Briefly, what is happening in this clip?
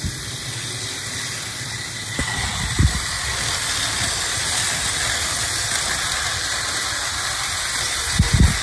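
Märklin model train running on its track: a steady whirring rush from the locomotive's motor and wheels on the rails, with a faint high whine.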